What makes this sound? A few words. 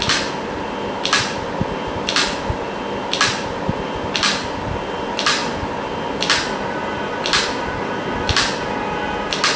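limit switch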